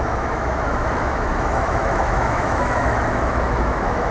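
Steady road traffic noise from cars and a van moving slowly along a city street, with engines and tyres running together in a continuous rumble that swells a little in the middle.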